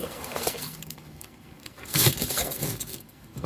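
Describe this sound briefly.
Aluminium foil crinkling in irregular rustles as roasted lobster halves are set down on it.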